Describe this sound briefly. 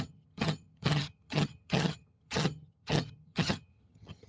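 Cordless Makita impact driver run slowly on an M8 bolt, hammering it into a drilled hole in the van's steel body member so the bolt cuts its own thread.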